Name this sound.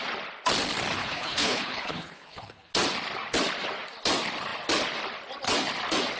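gunfire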